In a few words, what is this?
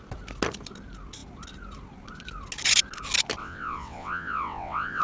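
siren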